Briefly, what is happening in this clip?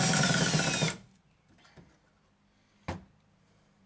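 Cordless drill drilling out the rivets that hold a car's rear bumper bracket.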